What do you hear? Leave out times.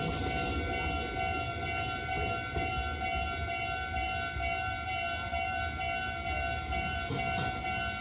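Japanese level-crossing alarm ringing steadily with several high tones at once.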